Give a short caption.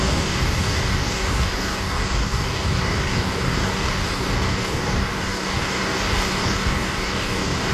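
An engine running steadily at idle, holding an even pitch throughout.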